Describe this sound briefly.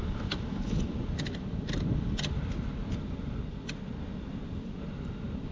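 Lennox heat pump package unit running: a steady low fan and compressor rumble, with a few light clicks and taps from a clamp meter being handled on its wiring.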